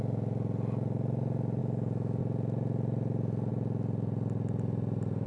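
Hyosung GV250 Aquila's V-twin engine running at steady low revs while the motorcycle is ridden slowly through a tight half-lock turn.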